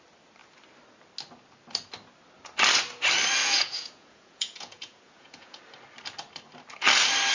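Socket ratchet undoing the engine's side-cover bolts: two bursts of rapid ratchet clicking, about a second each, one near the middle and one near the end. A few light metallic taps come between them.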